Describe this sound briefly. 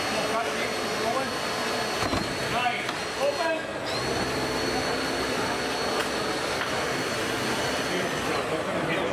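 Battery-powered Hurst Jaws of Life hydraulic spreader running with a steady motor-and-pump whine as it spreads the car door open.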